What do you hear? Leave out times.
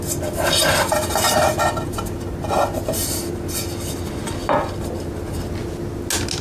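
Parchment paper rustling and crinkling as it is handled and pressed into a round metal cake tin. Later there are two sharp taps.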